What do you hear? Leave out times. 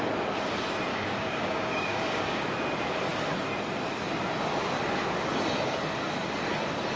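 Japan Airlines Boeing 787-9's twin GEnx turbofans at takeoff power through the takeoff roll, liftoff and climb-out.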